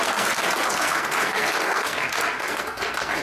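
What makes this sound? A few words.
applause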